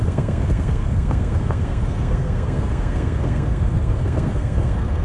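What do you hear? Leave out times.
Kymco's engine running steadily while under way, heard as a steady low rumble.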